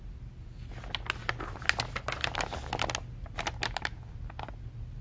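Pages of a picture book being turned and handled: paper crinkling and rustling in a run of small crackly clicks, starting about a second in and dying away near the end.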